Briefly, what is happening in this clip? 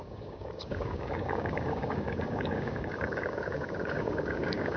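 Pot of thick catla fish curry boiling, with many small irregular pops and bubbles over a steady low rumbling hiss.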